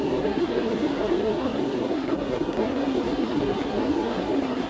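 Concorde's Olympus 593 turbojets at takeoff power during the takeoff roll, heard inside the flight deck as a steady, even rushing rumble with no breaks.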